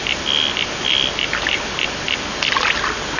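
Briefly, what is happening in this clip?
Small faint splashes and trickles of river water as hands wash a freshly caught fish in the shallows.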